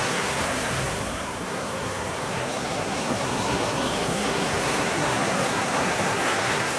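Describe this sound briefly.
Sea waves breaking and washing up the beach.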